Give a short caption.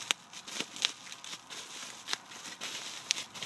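Packing material rustled and crinkled by hand as a parcel is unpacked, in irregular bursts with scattered clicks.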